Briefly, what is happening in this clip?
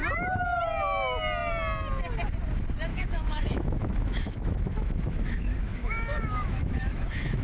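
Vehicle driving over sand dunes, heard from inside the cabin: a steady low rumble of engine and tyres.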